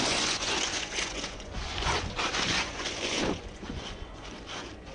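Rustling and crumpling of cloth as a shirt is handled and spread out, loudest at the start and fading over the next few seconds.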